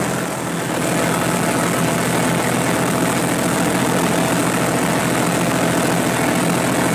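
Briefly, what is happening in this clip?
Farm tractor engine running steadily under load as it pulls a belt-driven brush mower through the crop, heard from the driver's seat.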